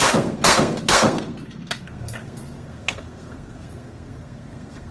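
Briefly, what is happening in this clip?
A 9mm Glock 17 pistol fired about thirty times, emptying a 30-round ETS magazine without a stoppage.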